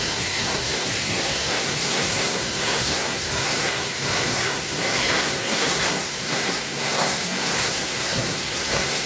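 Water spraying onto a car's paintwork during a rinse: a steady hiss that swells and fades as the spray sweeps back and forth across the panels.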